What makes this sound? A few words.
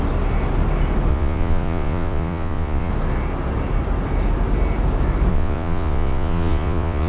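engine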